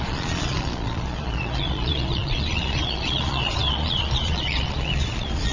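Towa-towa (chestnut-bellied seed finch) singing: a rapid run of short, high chirping notes starting about one and a half seconds in and lasting some three seconds, over a steady low background rumble.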